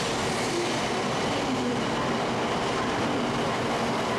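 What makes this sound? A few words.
train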